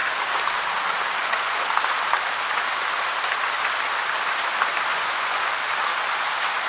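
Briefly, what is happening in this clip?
Steady gentle rain falling: an even, dense hiss of many small drops, with a few slightly louder drips now and then.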